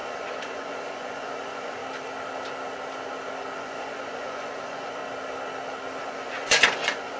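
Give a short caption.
Steady machine hum with a handful of short, sharp clicks and taps from small parts being handled on a light fixture.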